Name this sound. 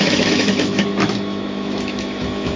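sewing machine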